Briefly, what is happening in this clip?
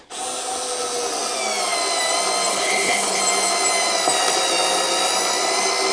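Parkside PAS D5 4 V cordless screwdriver, with its torque-selector attachment set to maximum, driving a screw. The motor and gearbox whine steadily.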